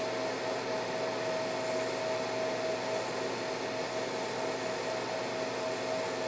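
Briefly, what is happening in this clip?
A 50-watt fiber laser marking machine running as it ablates the plastic package off a chip on a hard-drive circuit board.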